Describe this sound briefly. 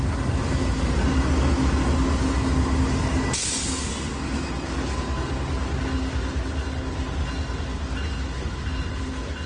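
CSX freight train passing close by.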